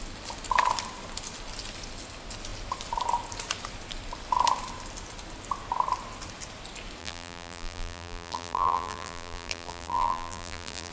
Lithuania, at the lake Paliminas